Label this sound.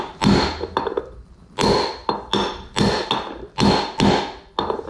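hammer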